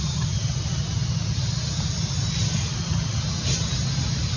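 A steady low rumble with an even hiss above it, with a few faint brief high sounds near the end.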